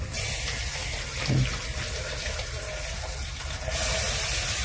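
Tap water running from a sink faucet into a plastic cup through its mesh screen lid, filling the cup. The flow starts about a third of a second in and grows a little louder about four seconds in.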